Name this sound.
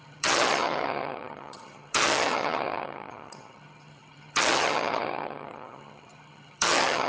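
pistol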